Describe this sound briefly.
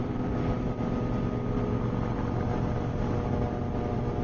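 Triumph Street Triple RS's inline three-cylinder engine running steadily at highway cruising speed, heard from the rider's seat.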